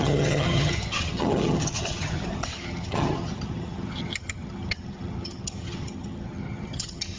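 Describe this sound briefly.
Scattered clicks, taps and scrapes of a small screwdriver and hands working on the plastic door trim around the power window switch.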